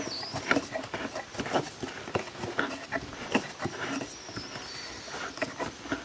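Plastic vise of a toy workbench being cranked shut on a plastic board: faint, irregular clicking and rubbing of plastic parts.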